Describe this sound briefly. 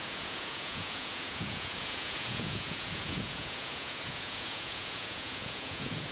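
Steady hissing rush of noise, with a few low thuds and two brief sharp clicks.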